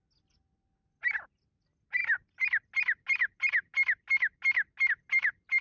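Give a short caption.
Grey francolin calling: two separate sharp notes.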